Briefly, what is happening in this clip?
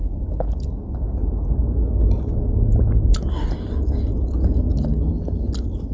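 Close-miked chewing and sipping of noodle soup, with sharp clicks of a metal spoon and fork against the ceramic bowl now and then.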